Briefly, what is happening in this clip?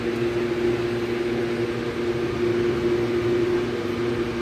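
Steady mechanical hum at one constant pitch.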